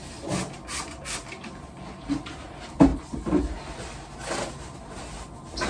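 Scattered soft knocks and rubbing sounds of someone moving about a small room and handling things, with one sharper knock about two and a half seconds in.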